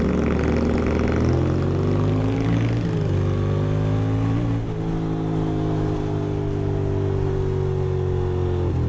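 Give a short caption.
Ducati Monster 620's air-cooled V-twin engine running under way.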